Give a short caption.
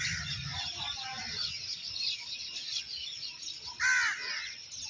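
Birds calling and chirping.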